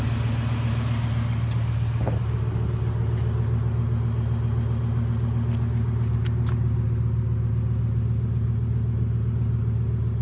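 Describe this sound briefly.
BMW M6's 5.0-litre V10 engine idling steadily, a deep even hum with no revving.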